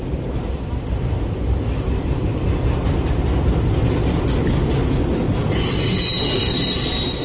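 Loaded autorack freight train rolling past: a steady low rumble of the railcars, joined about five seconds in by a sudden high, sustained wheel squeal.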